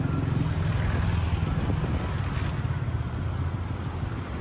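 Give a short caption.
A car driving in city traffic: steady engine and road noise.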